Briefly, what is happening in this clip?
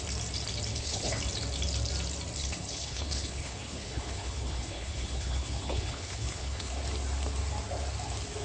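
Potato chunks sizzling as they fry in hot oil in a kadai, with a wooden spatula now and then knocking and scraping as it turns them.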